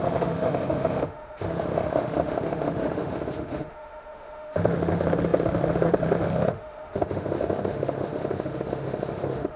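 Stepper motor running unmounted with no load, jogged from the CNC controller's pendant. It runs in four spells of about two seconds each, with short pauses, giving a steady buzzing hum.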